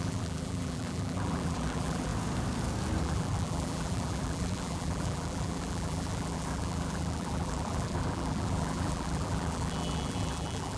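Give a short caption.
Takoyaki batter sizzling steadily in a griddle, over a low steady hum.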